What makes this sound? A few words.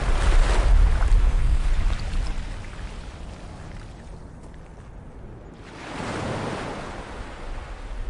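ocean waves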